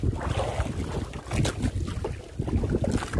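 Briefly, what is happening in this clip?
Wind buffeting the microphone over waves lapping and slapping against a small outrigger boat's hull and bamboo outriggers, with a few sharper slaps.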